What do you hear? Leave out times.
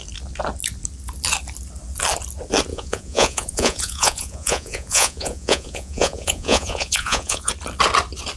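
Close-miked mouth chewing and crunching of food.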